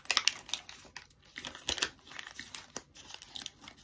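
Paper sandwich wrapper crinkling and crackling as it is handled around a toast sandwich, in irregular rustles, with some chewing.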